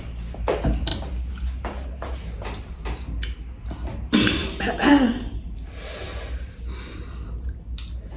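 Heavy breathing and puffs of air blown out through pursed lips, mixed with mouth and chewing clicks, as a woman reacts to a burning mouth from chili-hot noodles. A brief vocal sound comes about four seconds in, followed by a long breathy exhale.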